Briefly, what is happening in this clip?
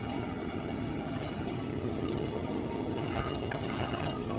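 John Deere 1270G harvester running steadily while its head works pine stems.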